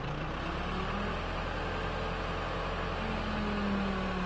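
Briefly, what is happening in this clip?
Case backhoe's diesel engine running steadily under hydraulic load as the digging arm is raised.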